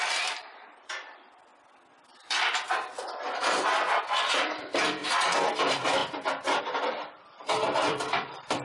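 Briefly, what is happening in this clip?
Metal-cased power supply being pushed into its bay in a steel PC case, its housing scraping and rubbing against the case frame in repeated bursts.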